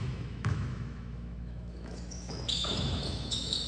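A basketball bounced twice on a hardwood gym floor as the shooter dribbles before a free throw, then high sneaker squeaks on the court from about two-thirds of the way in as players move after the shot.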